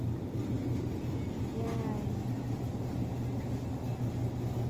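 Steady low machine hum of a supermarket's background drone, with one short vocal sound about two seconds in.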